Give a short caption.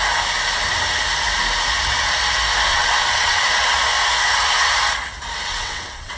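Steady steam hiss played by a Zimo MX645R sound decoder through a small onboard speaker in a stationary Hornby Duchess model steam locomotive.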